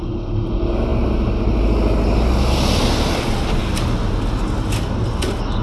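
An SUV drives past close by. Its engine and tyre noise swells to a peak about two and a half seconds in and then fades as it drives away over the crossing, with a few sharp clicks near the end.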